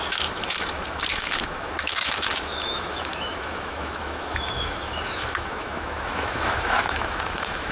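Aluminium foil crinkling and crackling in dense bursts for about three and a half seconds as the trout lying on it are handled, followed by a few single sharp clicks.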